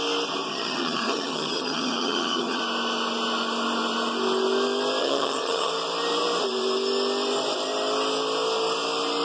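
Racing car engine running at high revs, climbing slowly in pitch. The pitch drops suddenly about half a second in and again about two-thirds through, as at gear changes.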